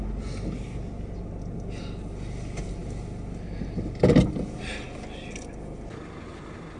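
Steady low rumble of a car's cabin on the move, with a single loud thump about halfway through; the rumble drops away shortly after.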